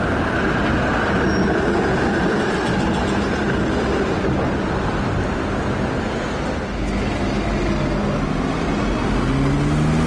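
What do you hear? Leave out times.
City street traffic: car and bus engines running and trams rolling past on their rails, a steady mix of engine and wheel noise.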